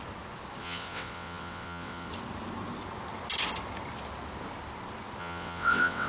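Small taps and clicks of a thin wooden stick handled against a glass tabletop: a couple of faint ticks about half a second in and one sharp click a little under three and a half seconds in. Near the end there is a brief, high double chirp.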